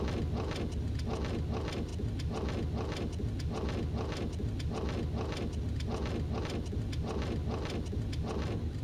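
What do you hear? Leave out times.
Windshield wiper strokes across a wet windscreen, cut into a looped rhythm over a car's steady low engine and road hum with a rain-like hiss.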